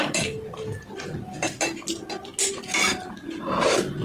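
A spoon clinking and scraping on a steel plate while scooping watery panta bhat, a string of short clinks. Near the end comes a longer slurp as the rice water is drunk from a dish.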